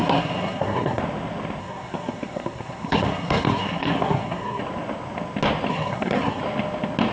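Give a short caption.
Aerial firework shells bursting at a distance: about a dozen sharp bangs at irregular intervals, several coming in quick runs of three or four, with a low rumble carrying on between them.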